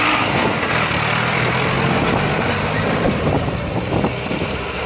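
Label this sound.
tractor engine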